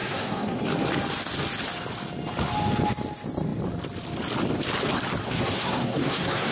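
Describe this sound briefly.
Water rushing and splashing along the bow of a small melonseed sailing skiff under way, with wind buffeting the microphone. The noise is steady and surges up and down in loudness.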